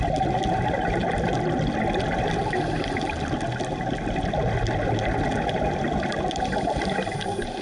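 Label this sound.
scuba bubbles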